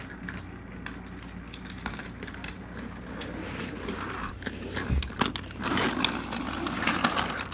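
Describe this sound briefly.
Handling noise: irregular rustling and light knocks as the phone and plastic toy trains are moved about over plastic track.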